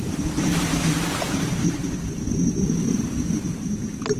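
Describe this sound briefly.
Muffled rush and rumble of water and scuba exhaust bubbles, heard through a GoPro's waterproof housing just after it goes under. A faint thin steady tone runs underneath.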